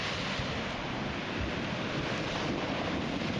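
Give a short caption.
Flash flood in a desert creek: a torrent of muddy, churning water rushing down the channel in a steady, noisy rush.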